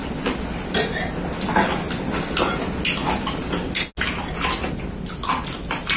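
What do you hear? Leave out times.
Eating at a table: hands mixing rice on a plate, with many small scattered clicks and taps of dishes and a spoon.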